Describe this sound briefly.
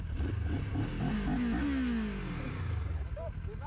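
Motorcycle engine idling, with throttle blips that rise and fall in pitch.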